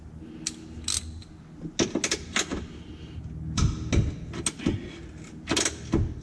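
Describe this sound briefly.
Hand tools and metal parts of a golf cart's rear suspension being handled, giving irregular metallic clicks and clinks.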